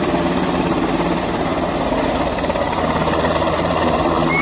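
Sikorsky UH-60M Black Hawk twin-turboshaft helicopter running, its rotors giving a rapid, steady blade chop. About four and a half seconds in, a short high beep-like tone sounds for about half a second.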